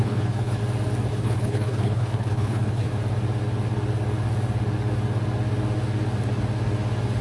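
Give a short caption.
Steady high-voltage electrical buzz of a 10,000-volt fractal-burning (Lichtenberg) rig as current burns a glowing path through walnut.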